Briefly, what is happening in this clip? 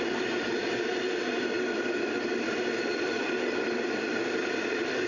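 Iron ore wagons rolling past at close range: a steady, even noise of steel wheels running on the rails, with a few steady high ringing tones held through it.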